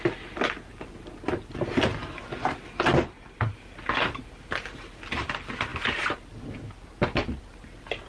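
Irregular clicks and knocks of makeup products and containers being handled and set down, the loudest about two and a half seconds in.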